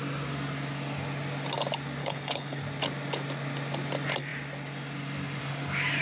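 Light metal clicks as a sun gear is slid down the output shaft and seated in a transmission's planetary gearset: a cluster about one and a half to two and a half seconds in and a single sharper click about four seconds in, over a steady low hum.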